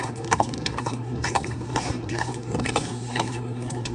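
A husky lapping water from a plastic bowl: irregular wet laps, about three or four a second.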